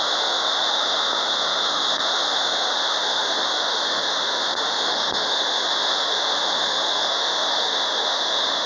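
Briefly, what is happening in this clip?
Steady rushing of a 70 m straight-drop waterfall and the rocky stream below it, an even hiss with a bright high edge. A few faint clicks now and then.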